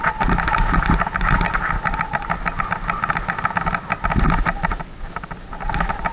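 Downhill mountain bike running fast over a rough dirt and stone trail: rattling, clattering and knocking from the bike and tyres over bumps, with a few heavier thumps, over a steady high buzz that drops out briefly about four and a half seconds in.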